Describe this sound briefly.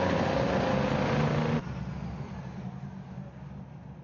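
A car engine accelerating hard through the gears, loud.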